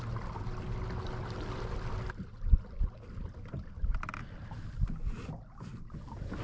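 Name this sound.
electric outboard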